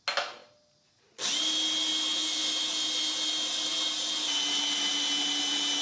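A single hammer strike on a center punch against steel plate, then a cordless drill starts about a second in and runs steadily, boring a pilot hole into quarter-inch steel plate through a weld. Its pitch drops slightly a few seconds later.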